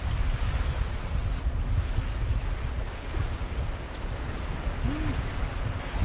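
Strong wind buffeting the microphone with an uneven low rumble, over the steady wash of sea surf breaking on a rocky shore.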